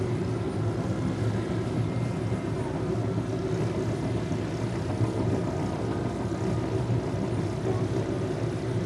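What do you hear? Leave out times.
Two turbine helicopters, a Hughes OH-6 Loach close by and a Bell UH-1H Huey beyond it, running steadily on the ground with their main rotors turning.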